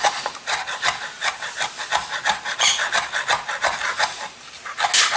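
Knife rapidly chopping fresh cilantro on a wooden cutting board, quick rocking strokes tapping the board about five or six times a second. The chopping pauses briefly near the end, then one louder stroke.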